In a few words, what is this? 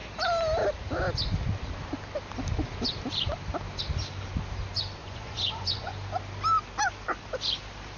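puppy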